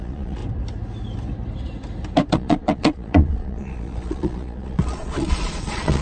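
A hard plastic eating tray being handled in a car cabin: a quick run of about six loud clacks within a second. A steady hiss sets in near the end.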